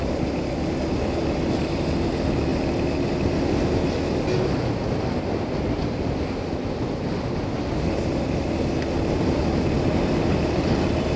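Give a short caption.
Motorcycle engine running steadily while the bike cruises down a highway, with wind rushing over the microphone.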